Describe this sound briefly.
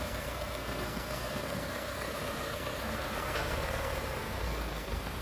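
Hyundai dump truck's engine running steadily, its low note shifting a few times.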